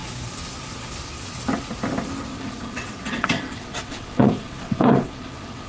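Metal cooking gear clinking and clanking: the wire chicken basket of an oil-less fryer and its metal lifting tool knocking together. Light clinks come first, then two loud clanks about a second apart near the end.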